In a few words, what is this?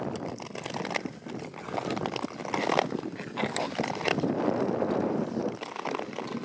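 ice skates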